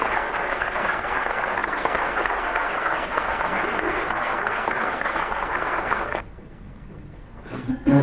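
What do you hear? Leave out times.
Audience applauding.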